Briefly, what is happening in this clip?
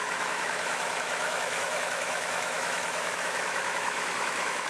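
Deutz BF6M1015 V6 diesel being spun by a run-in test stand's drive without firing: preliminary break-in of the engine.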